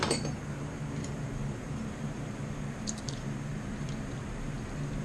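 Handling noises while working on the bike: a brief rustle at the start, then a few small clicks and taps, over a steady low hum.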